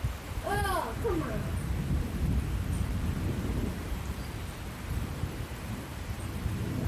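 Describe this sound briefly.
Rain falling, with a low uneven rumble throughout.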